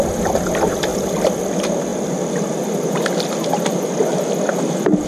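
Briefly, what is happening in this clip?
Water lapping and gurgling against the hull of a hybrid kayak/paddleboard.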